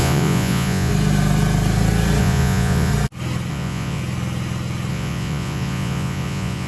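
2003 Toyota Highlander's V6 engine starting up and running at a fast idle. The sound cuts off abruptly about three seconds in, then the engine idles steadily.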